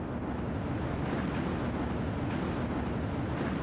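Ariane 5 ES rocket lifting off, its Vulcain 2 main engine and two solid rocket boosters firing. It makes a loud, steady rumble that grows a little in the first half-second.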